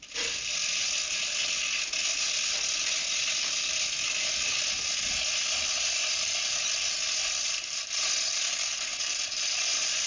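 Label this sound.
chain hoist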